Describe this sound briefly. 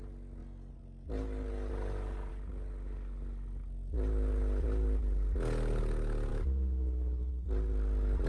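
Savard HiQ 8 8-inch dual-voice-coil subwoofer playing deep bass notes in free air, its cone making long flexing strokes.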